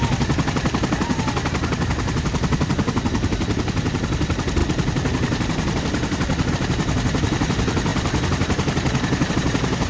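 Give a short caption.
CH-47 Chinook tandem-rotor helicopter running on the ground with both rotors turning: a loud, steady, rapid chop of the rotor blades.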